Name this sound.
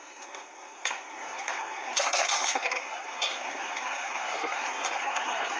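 glass jars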